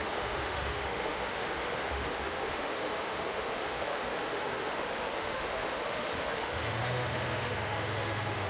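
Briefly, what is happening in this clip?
Steady rushing outdoor background noise with a thin, high steady tone and a low hum that comes and goes.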